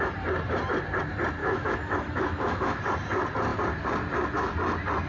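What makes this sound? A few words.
model steam locomotive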